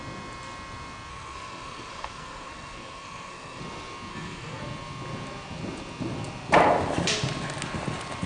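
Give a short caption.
Hoofbeats of a Welsh pony mare cantering on soft arena footing: irregular dull thuds, which fade as she moves away across the arena and pick up again as she comes back near the camera.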